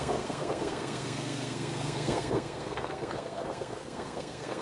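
Small motorcycle engine running steadily with a low hum, with wind rushing over the microphone as it rides along.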